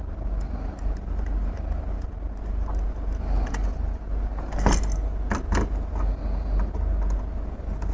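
Small clicks and taps from hands handling a plastic manual thermostat and a screwdriver working its terminal screws, with three sharper clicks a little past the middle, over a low steady hum.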